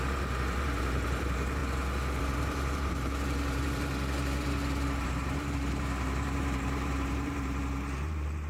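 Versatile 2210 tractor engine running steadily, a low hum with a few steady tones, as it tows a loaded-wheel liquid manure tanker; the sound fades out near the end.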